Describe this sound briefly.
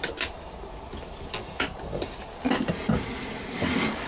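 A cotton swab scrubbing around the metal hook race of a Singer 201K sewing machine. It makes quiet, irregular small clicks, taps and scratches as it works out dust and thread fluff.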